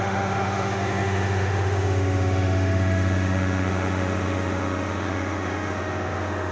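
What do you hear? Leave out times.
Fresh Breeze Monster 122 paramotor's engine and propeller running under power through the takeoff roll and climb-out.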